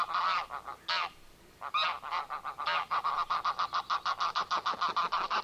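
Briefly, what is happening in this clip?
A large flock of geese calling.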